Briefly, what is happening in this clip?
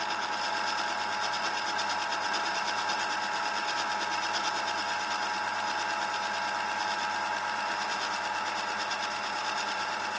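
Homemade metal lathe running steadily under power, its motor and drive giving a constant whine with several steady tones over a noisy hiss, while it takes a turning cut with the power feed engaged.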